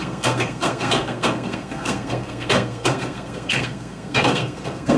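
Old 4-foot fluorescent tube being twisted and worked in its sockets to remove it: scattered light clicks and scrapes of the tube ends and pins against the plastic holders.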